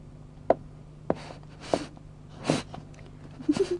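A woman crying: a string of short gasping sobs and sniffs, with a few faint clicks between them.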